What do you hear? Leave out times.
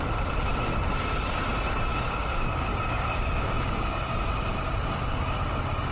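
Motorcycle engine running steadily while riding, heard from the rider's seat with road and wind noise.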